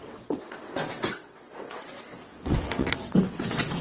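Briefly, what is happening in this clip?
Handling noise as a children's recliner chair is unpacked.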